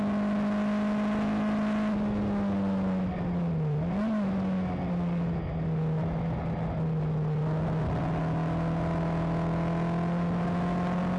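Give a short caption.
Coventry Climax FWA four-cylinder engine of an Elva MkIV racer heard on board at racing speed, loud and steady under load.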